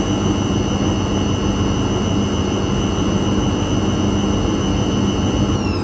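Hoover front-loading washing machine on its spin cycle: the motor and drum run at speed with a steady whine over a wash of noise. Near the end the whine starts to fall in pitch as the spin begins to slow.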